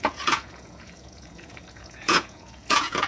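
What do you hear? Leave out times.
A utensil stirring a pot of pork and vegetable soup, clinking and scraping against the pot in several bursts of quick knocks, over the steady bubbling of the simmering broth.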